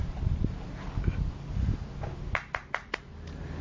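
Dull bumps and scuffs of someone crawling along a thick tree branch right beside the camera, then four sharp clicks in quick succession about two and a half seconds in, the loudest sounds here.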